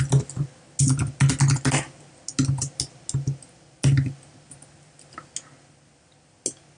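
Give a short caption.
Typing on a computer keyboard.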